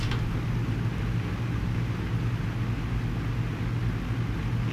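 Steady low mechanical hum of industrial machinery, with a sharp click at the very start and a few faint ticks near the end.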